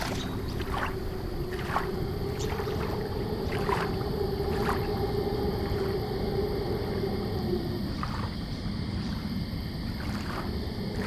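Water splashing softly in short, irregular strokes over a low held droning tone. The drone breaks off about two-thirds of the way through, returns, and fades at the end.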